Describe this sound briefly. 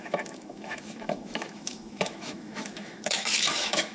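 Hard plastic clicks and knocks as an HID projector is handled and set into a headlight housing.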